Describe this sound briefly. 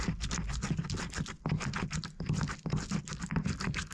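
Stone pestle grinding and pounding in a stone mortar.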